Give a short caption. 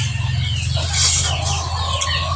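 A person chewing a spicy packet snack.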